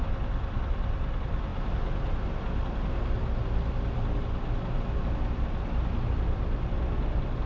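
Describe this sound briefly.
Traffic idling at a standstill: a steady low engine rumble, with a city bus's engine running alongside and a faint steady hum over it.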